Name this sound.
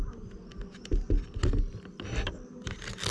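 handling noise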